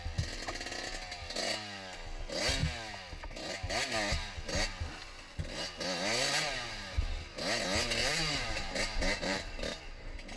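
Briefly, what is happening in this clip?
Dirt bike engine revving up and down in repeated short bursts under load on a steep, rutted uphill trail, with the odd knock from the bike over roots and rocks.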